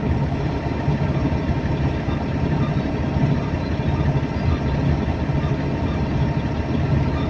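Engine idling steadily with a low, even hum.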